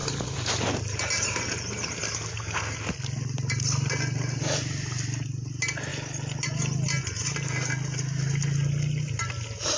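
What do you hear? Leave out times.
A steel ladle stirs chicken curry in a steel pot, clinking and scraping against the pot's sides. The gravy sizzles and simmers underneath over the wood fire.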